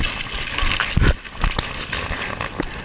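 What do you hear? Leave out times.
Splash-park fountain water spraying and splattering as a steady hiss, broken by a few sharp knocks.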